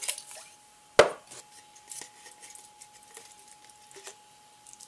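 A glass jar set down on a tabletop with one sharp knock about a second in, followed by light clicks and taps of jars and lids being handled.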